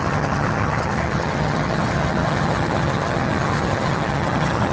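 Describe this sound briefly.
Hailstorm: hailstones and heavy rain pelting down on the ground and vegetation, a dense, steady rush of countless small impacts.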